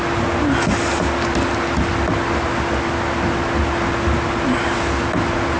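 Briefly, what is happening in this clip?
Pen on a sketch pad during inking: scattered light taps and clicks, with a couple of short scratchy strokes, over a steady low hum.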